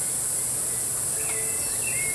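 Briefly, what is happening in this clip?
A steady high-pitched insect drone fills the background.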